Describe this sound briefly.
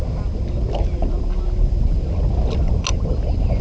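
Wind rumbling on the microphone and water washing around a small boat at sea.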